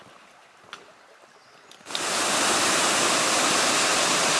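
A faint tick or two, then about two seconds in the steady rush of a small waterfall comes in abruptly and continues loudly.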